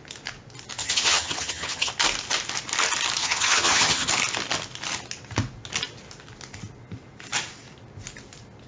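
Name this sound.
card pack wrapper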